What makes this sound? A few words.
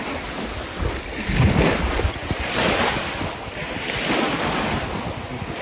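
lake waves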